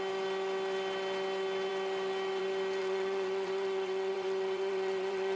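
Tesker die thread roller running with a steady, unchanging hum made of several fixed tones while its dies roll an Acme thread into a steel bar.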